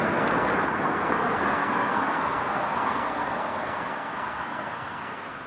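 Boeing 787-9 airliner's Rolls-Royce Trent 1000 jet engines with a loud, steady roar as it lands, fading toward the end as it rolls out down the runway.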